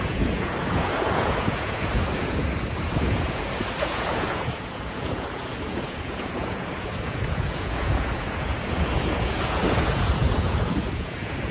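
Small waves breaking and washing up on a sandy beach in slow surges, with wind buffeting the microphone.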